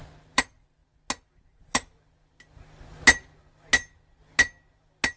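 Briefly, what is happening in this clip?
Hand hammer striking hot coil-spring steel on an anvil.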